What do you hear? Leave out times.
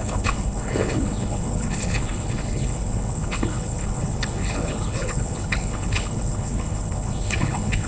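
Mukbang eating sounds: misua noodle soup being slurped and chewed, with scattered short clicks of a metal fork and spoon against a plate. A steady high-pitched whine sits underneath.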